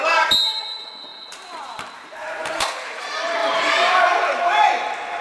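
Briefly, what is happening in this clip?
Basketball game play in a large echoing gym: a ball bouncing on the court and overlapping, unclear shouts of players and spectators.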